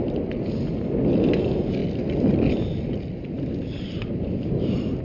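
Inline skate wheels rolling over rough asphalt close to the microphone: a steady low, gritty rumble that swells a little in the middle.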